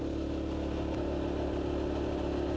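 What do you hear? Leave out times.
Minibike engine running under throttle while riding.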